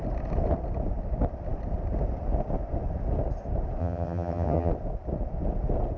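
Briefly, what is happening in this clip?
Steady wind noise buffeting the microphone of a camera riding on a motorcycle strapped to a moving flatbed tow truck at highway speed, over the rumble of the truck and road. The sound is loud and gusty and stays even throughout.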